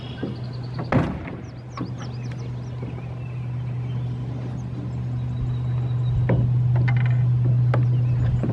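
A single sharp knock about a second in as the plastic hull of an RC fishing boat is put down on the water beside a small boat, followed by a few lighter knocks over a steady low hum.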